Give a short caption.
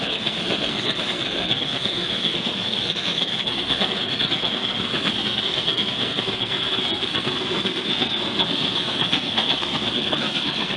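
Shay geared steam locomotive working on the line: a steady, dense rumble of exhaust and running gear under a steady high-pitched hiss.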